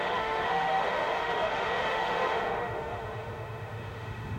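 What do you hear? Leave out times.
CSX freight train's diesel locomotive horn sounding the grade-crossing warning.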